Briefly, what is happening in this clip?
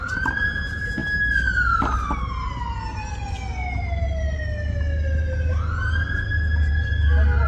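Emergency vehicle siren wailing in slow cycles, about six in all, each rising quickly, holding high.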